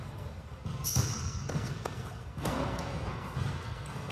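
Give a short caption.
A volleyball being hit and bouncing on a hardwood gym floor.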